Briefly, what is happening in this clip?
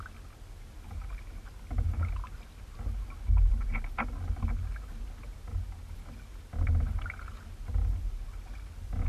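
Kayak paddling: a double-bladed paddle dips into calm water on alternate sides.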